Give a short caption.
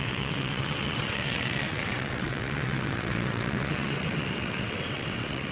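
City street traffic noise.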